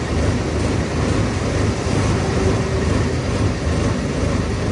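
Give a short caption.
Steady running noise of a bus in motion, heard from inside the cabin: low engine rumble and road noise.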